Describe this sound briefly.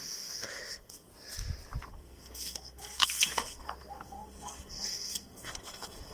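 Sheets of paper drawings rustling and crackling as they are handled and leafed through, in irregular short swishes.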